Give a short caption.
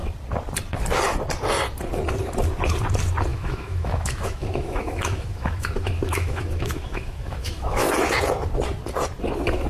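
Close-miked eating sounds: a person chewing mouthfuls of rice and chicken curry eaten by hand, with frequent irregular wet mouth clicks and squelches.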